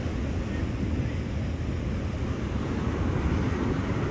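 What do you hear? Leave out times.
River in flash flood.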